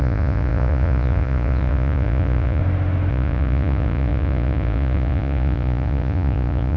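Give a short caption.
Steady, loud, low machine hum with a constant drone over a haze of noise, unchanging throughout.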